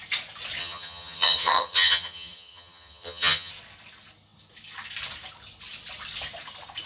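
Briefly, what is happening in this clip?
Dishes and cutlery being washed by hand in a kitchen sink: crockery and utensils clinking and knocking against each other, with water splashing between. Several sharp clinks stand out.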